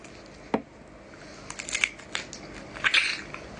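Shrimp shell cracking and crackling as a raw shrimp in chili sauce is pulled apart and peeled by hand: a sharp snap about half a second in, then two clusters of short crackles.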